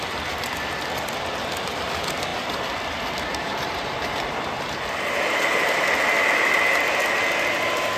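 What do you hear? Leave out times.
O gauge model trains rolling past on layout track: a steady rumble of metal wheels on rail.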